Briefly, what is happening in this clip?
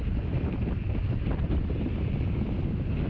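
Wind rushing over a rider-mounted action camera's microphone on a mountain bike moving fast down a paved road: a loud, steady low rumble.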